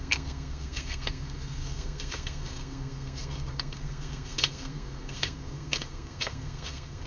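Scattered light clicks and taps of AAA batteries and plastic parts being handled as batteries are fitted into a small plastic LED flashlight, over a steady low hum.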